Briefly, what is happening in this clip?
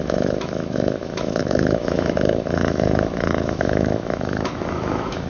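Orange tabby kitten purring steadily up close, a continuous low, rapidly pulsing rumble.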